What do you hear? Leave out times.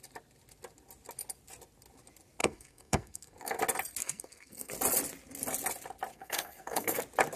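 Steel link chain clinking and rattling in irregular bursts as it is handled around a car jack and a dock joist.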